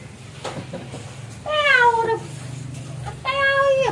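A cat meowing twice: a call that falls in pitch about two seconds in, then a shorter, steady call near the end.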